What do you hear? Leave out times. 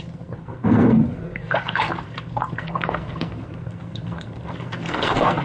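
Water splashing and sloshing in irregular bursts as laundry is washed, with a few sharp knocks.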